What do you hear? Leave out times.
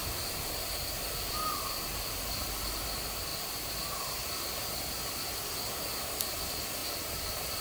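Forest canopy ambience: a steady high hiss.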